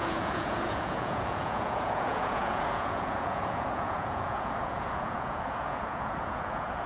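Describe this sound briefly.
Jet airliner engines.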